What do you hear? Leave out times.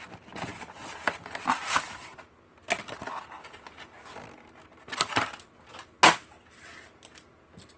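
A plastic toy dart blaster being unpacked from its cardboard backing card: scissors cutting the ties.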